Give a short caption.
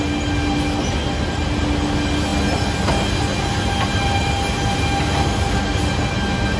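Automatic edge banding machine running while an MDF panel is fed through it: a steady, loud mechanical drone with several held tones and a lower hum that comes and goes a few times.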